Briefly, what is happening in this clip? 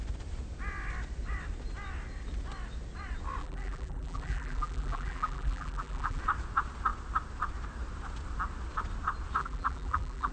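A bird calling: a few harsh, falling calls.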